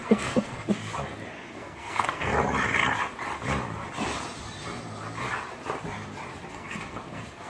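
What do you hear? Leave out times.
Two boxer dogs play-fighting.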